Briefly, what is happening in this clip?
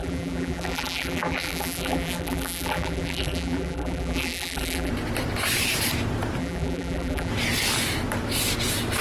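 Glossy pages of a photo book being turned by hand: a series of papery swishes and rustles, with a few light taps of paper.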